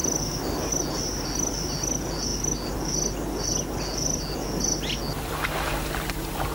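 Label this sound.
insect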